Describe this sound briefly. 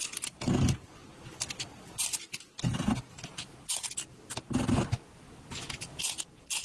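Plastic Spirograph gear wheel rolling around inside its toothed ring, the teeth clicking while the ballpoint pen tip scratches on the paper.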